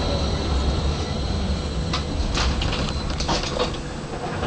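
Tram running slowly along the track, heard from inside at the front: a steady low rumble with a faint high whine that fades in the first half, then a series of short clicks and knocks from about two seconds in.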